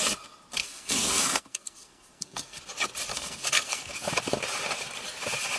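Cardboard mailing envelope being ripped open: two loud tearing rips about a second apart, then a crackling rustle of the card and packaging being handled.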